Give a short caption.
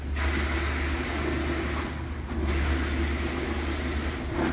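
Concrete pump running, pushing concrete through its hose into the wall forms.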